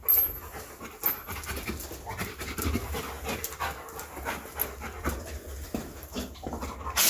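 A dog panting steadily, with a short, sharp noisy burst right at the start and another near the end.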